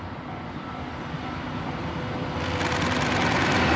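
EF64 electric locomotive hauling a train of 12-series passenger coaches approaching on the track, a steady rumble growing louder and rising sharply about two and a half seconds in as the locomotive comes close.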